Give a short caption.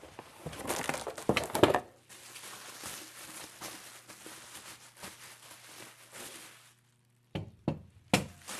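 Packaging being handled by hand while a rack cable-management duct is unboxed: cardboard box rustling and scraping, and plastic wrapping crinkling, broken by irregular knocks of the box and metal duct against the table.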